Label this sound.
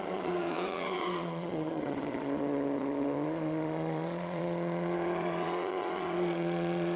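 motorcycle engine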